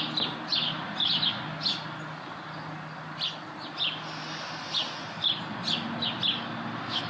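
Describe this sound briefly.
Small birds chirping, short high chirps coming in quick runs again and again.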